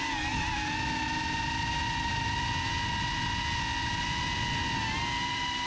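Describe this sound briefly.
FPV drone's electric motors and propellers whining at a steady high pitch.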